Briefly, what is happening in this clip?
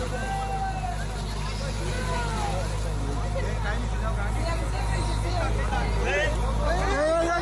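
Excavator's diesel engine running steadily under the chatter of a crowd.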